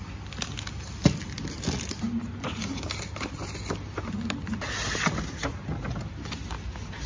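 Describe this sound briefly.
Plastic packaging crinkling and rustling in irregular bursts as small wrapped items are handled.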